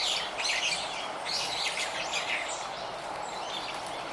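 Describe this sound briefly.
A mixed flock of long-tailed tits and Japanese tits calling.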